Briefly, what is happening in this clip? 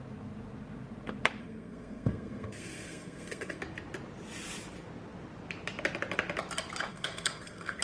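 A squeeze bottle of teriyaki sauce spurting as it is pressed.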